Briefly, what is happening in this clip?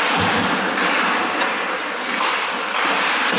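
Ice hockey play in an indoor rink: a steady rush of skates on the ice.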